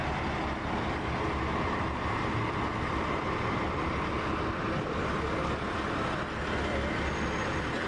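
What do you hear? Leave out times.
Diesel engine of a truck-mounted crane running steadily, keeping the crane powered while it holds a load.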